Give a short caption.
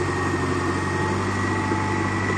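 Rough-terrain forklift's engine running hard with a high whine.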